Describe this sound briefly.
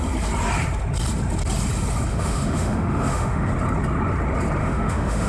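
Steady road noise heard inside a moving car: engine and tyre rumble, strongest in the deep bass, with no change in speed.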